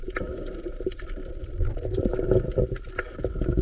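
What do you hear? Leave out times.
Water sloshing and gurgling, muffled and irregular, with a few sharp knocks.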